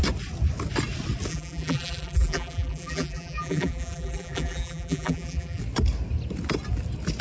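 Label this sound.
digging tools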